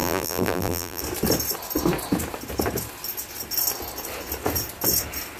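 Cat scampering and pouncing on carpet after a feather wand toy: irregular soft scuffs, thumps and rustles of paws and toy.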